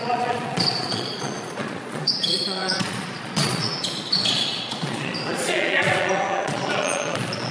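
Indoor basketball game on a hardwood court in a large, echoing gym: a basketball being dribbled in repeated knocks, sneakers squeaking, and players calling out, with a louder shout about five and a half seconds in.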